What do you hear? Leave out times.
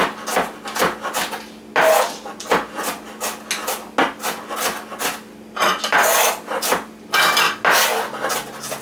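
Knife chopping vegetables on a cutting board: runs of quick, sharp taps with short pauses.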